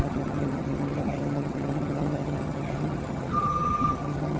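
Dynapac road roller's engine running steadily, heard from inside a vehicle, with a single short high beep about three and a half seconds in.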